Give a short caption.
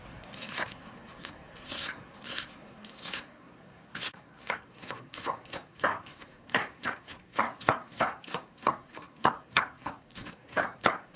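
Kitchen knife chopping leeks on a wooden cutting board.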